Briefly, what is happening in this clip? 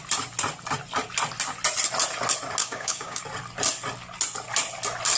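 A whisk beating milk in a metal pot.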